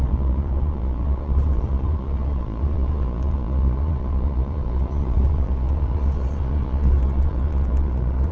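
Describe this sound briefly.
Road noise inside a moving car: a steady low rumble of tyres on a rough, bumpy road.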